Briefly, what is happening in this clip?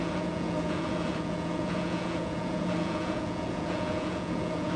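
Orbital welding system running through an automatic weld: a steady mechanical hum and hiss from the power supply and the enclosed weld head, with several constant tones.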